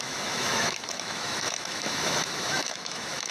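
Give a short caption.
Knife tip punching holes in a thin plastic water bottle: irregular sharp clicks and crackles of the plastic over a steady rushing background noise.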